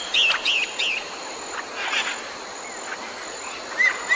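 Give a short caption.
Several birds calling and singing: scattered chirps, short whistles and falling notes, ending in a fast, loud run of repeated calls.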